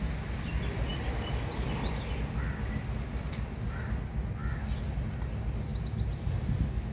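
Birds calling in the background, a few short high chirps and brief calls, over a steady low rumble.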